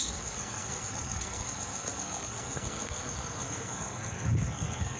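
A cricket chirping steadily, a high, even pulsing of about eight or nine pulses a second. A short click comes just after the start and a dull low thump about four and a half seconds in.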